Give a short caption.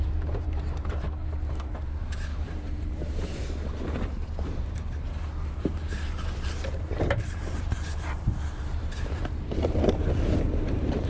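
A car being driven: a steady low engine and road rumble, with a few light knocks and clicks.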